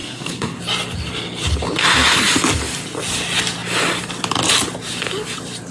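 Cardboard snack box being handled and pried open by hand: scraping, rustling handling noise in a few irregular bursts, the loudest about two seconds in and another about two seconds later.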